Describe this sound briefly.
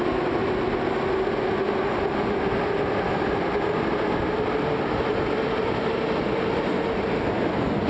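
Moscow Metro train running loudly through the station.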